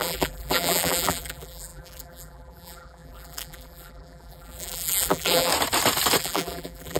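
Footsteps crunching in crusty, granular snow: a few crunching steps at the start, a pause, then another spell of steps a little over four and a half seconds in.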